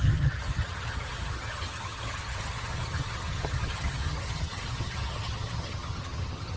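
Water trickling steadily into a rock grotto's pool, an even hiss of running water. A few low gusts of wind buffet the microphone in the first second.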